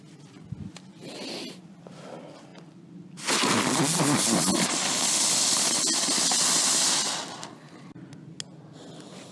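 A small category 1 ground firework burning with a loud, steady hiss for about four seconds, starting about three seconds in and dying away; a single sharp click follows about a second later.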